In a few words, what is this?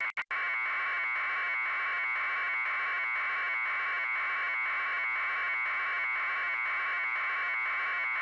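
buzz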